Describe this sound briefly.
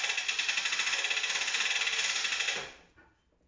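Plasterboard lift's winch cranked to raise a sheet of plasterboard to the ceiling.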